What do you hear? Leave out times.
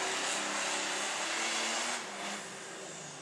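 Light Pro Stock pulling tractor's turbocharged diesel engine running flat out under the load of the weight sled.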